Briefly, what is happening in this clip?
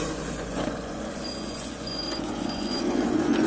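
DIY remote-controlled electric lawnmower running.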